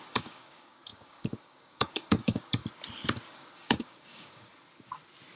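Computer keyboard typing: scattered key clicks, then a quick run of keystrokes about one and a half seconds in as a search word is typed, and a single stronger click about three and a half seconds in.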